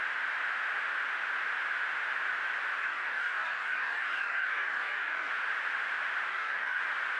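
Steady, even hiss of a military aircraft's cockpit intercom audio channel, unchanging throughout, with no voices on it.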